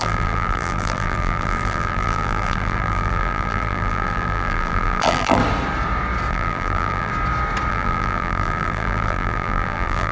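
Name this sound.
ratchet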